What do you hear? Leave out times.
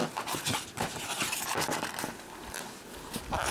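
Cardboard model-train box being handled and opened: irregular rustles, scrapes and small knocks of cardboard and packing.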